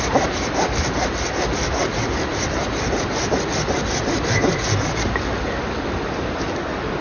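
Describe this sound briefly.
Red-handled folding pruning saw cutting through a wooden branch by hand, in a steady run of back-and-forth strokes.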